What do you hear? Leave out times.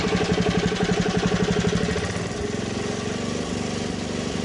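Tecumseh HS-50 single-cylinder four-stroke mini-bike engine running steadily.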